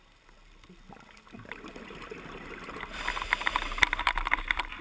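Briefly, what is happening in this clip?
Scuba diver breathing underwater through a regulator.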